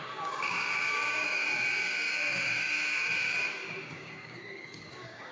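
Gym scoreboard buzzer sounding one steady, harsh tone for about three seconds, starting just under half a second in, over shouting spectators. It is the horn ending the game.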